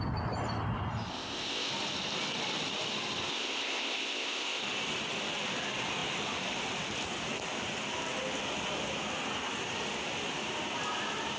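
A brief low rumble of wind on the microphone, then, from about a second in, a steady rush of water running over rocks in a shallow koi pond stream.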